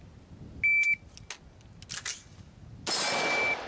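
Shot timer start beep about a second in, then the clacks of the magazine being tapped and the charging handle racked on an AR-15-style rifle, then a single rifle shot a little over two seconds after the beep.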